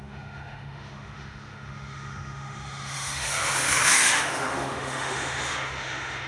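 Xicoy model jet turbine in a CARF Rebel making a fast pass: its whine and rushing sound build, are loudest about four seconds in, and drop in pitch as the jet goes by and fades.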